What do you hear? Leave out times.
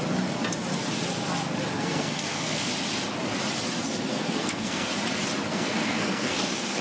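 Noodles sizzling in a large pan of hot oil and sauce as they are stirred and tossed with metal spatulas.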